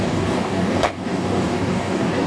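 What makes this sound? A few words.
snow shovel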